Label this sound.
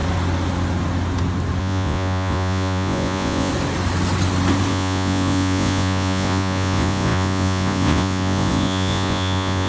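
RC excavator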